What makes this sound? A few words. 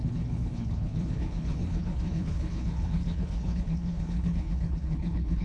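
car engine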